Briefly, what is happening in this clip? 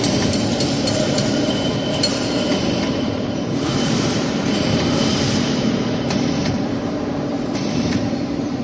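Hydraulic wheelset press at work mounting a wheel onto its axle: a steady hum from the hydraulic power unit, with scattered light metallic clicks and ticks.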